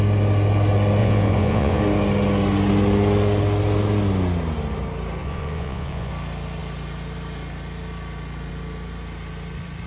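Ferris ISX 2200 zero-turn mower's Kawasaki FT730EFI V-twin gas engine running at high speed as the mower drives. About four seconds in, the engine speed drops sharply. It then runs at a lower steady speed and fades as the mower moves away.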